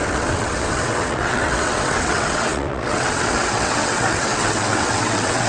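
Philips SmartPro Compact FC8776/01 robot vacuum running on a hard floor: a steady whir and hiss of its suction fan and spinning side brushes. The hiss briefly dips about two and a half seconds in.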